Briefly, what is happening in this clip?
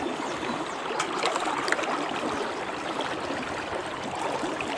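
River current running past a wading angler: a steady rush and gurgle of moving water.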